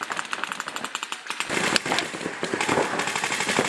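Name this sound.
paintball gun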